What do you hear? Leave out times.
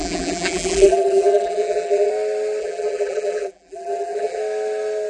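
No. 5 steam locomotive running, a dense rumble and hiss with a few clicks.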